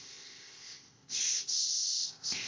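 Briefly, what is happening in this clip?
Compressed shop air hissing steadily through an Astro Pneumatic 7856 air-powered cooling system pressure tester as it pressurizes the empty cooling system toward 15 psi.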